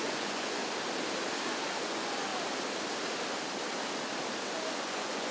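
Whitewater river rapids rushing steadily, an even unbroken hiss.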